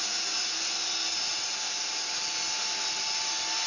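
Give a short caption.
Circular saw running as the motor of a homemade table saw: it starts abruptly and rips a plywood board with a steady whine.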